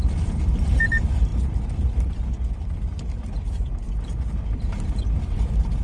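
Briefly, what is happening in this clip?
Vehicle driving slowly over a rough dirt road: a steady low rumble of engine and tyres on dirt and gravel, with scattered knocks from the bumpy surface.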